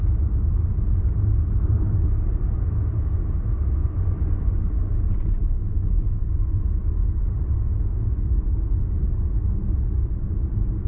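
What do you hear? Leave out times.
Inside the cabin of a Mercedes-Benz S500 cruising on a highway: a steady low rumble of tyre and road noise.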